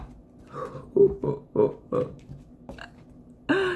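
A woman's brief wordless vocal sounds: a few short hummed syllables, then a louder 'ooh' falling in pitch near the end. Faint clicks from handling cards come at the start.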